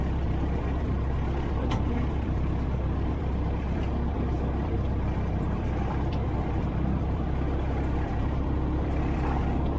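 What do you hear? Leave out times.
Cessna 150's four-cylinder Continental O-200 engine idling steadily after start, a constant low drone heard from inside the cabin, with a couple of faint clicks.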